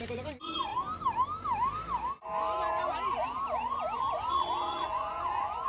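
Ambulance sirens in a fast yelp, swooping down and up about three times a second. A single siren at first, then from about two seconds in two or more sirens overlap out of step.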